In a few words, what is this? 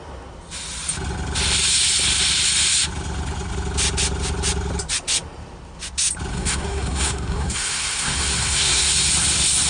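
airbrush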